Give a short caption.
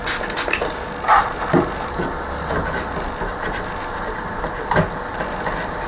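Cotton bud scrubbing the solder pads of a circuit board: scratchy rubbing strokes with scattered clicks, and a couple of sharper knocks late on.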